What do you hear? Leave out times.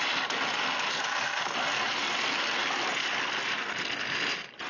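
Battery-powered toy train's motor and gears running steadily as it hauls coaches along plastic track.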